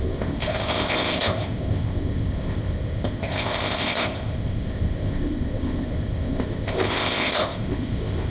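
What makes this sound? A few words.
sewing machine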